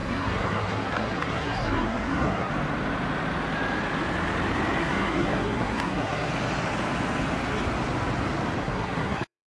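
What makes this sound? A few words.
traffic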